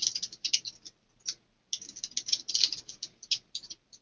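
Typing on a computer keyboard: quick runs of light key clicks, with a pause of about a second between two runs.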